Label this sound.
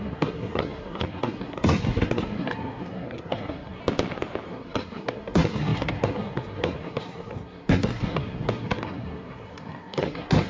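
fireworks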